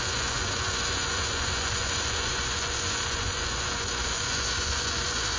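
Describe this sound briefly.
MIG welding arc from a Miller Deltaweld 500 set to about 615 amps and 23.5 volts, running as one steady, unbroken hiss and buzz while a bead is laid.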